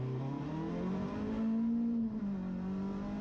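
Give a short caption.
Race car engine heard from inside the cabin.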